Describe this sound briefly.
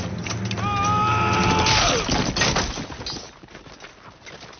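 Metal clanking and rattling of armoured soldiers over a low rumble.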